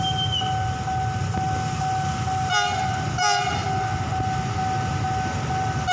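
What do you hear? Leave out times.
Level crossing warning alarm sounding a steady two-pitch tone over low traffic rumble. Four short horn blasts from the approaching CC 300 diesel locomotive cut across it.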